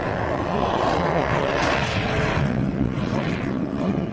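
Jet turbine of a radio-controlled Eurofighter Typhoon model flying past, a steady rushing hiss that is loudest about two seconds in, then fades as the jet climbs away.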